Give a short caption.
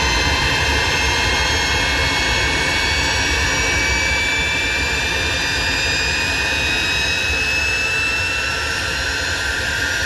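Walter Motorlet M701C-500 centrifugal-flow turbojet running on a test stand, a loud rushing roar with a high turbine whine that climbs slowly in pitch.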